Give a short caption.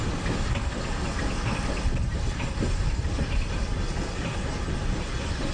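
Steam locomotive and its passenger coaches passing close by, wheels clattering over the rail joints and steam hissing from the cylinders.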